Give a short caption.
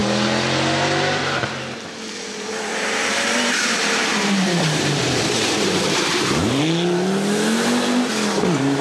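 Audi quattro rally cars, each with a turbocharged five-cylinder engine, driven hard past one after another. The engine note climbs under acceleration and drops through gear changes and as each car goes by, the passes swelling and fading in turn.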